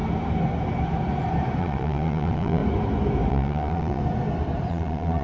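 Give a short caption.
Inside an SMRT C151 (Kawasaki–Kinki Sharyo) metro train on the move: a steady rumble of wheels on rail, with a traction motor whine that falls slowly in pitch as the train slows.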